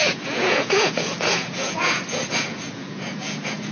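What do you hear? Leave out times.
A baby sniffling.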